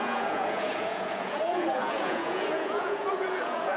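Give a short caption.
Spectators chattering in the stands of an ice rink's hall, with a few sharp knocks from the hockey play: puck and sticks striking the boards and ice.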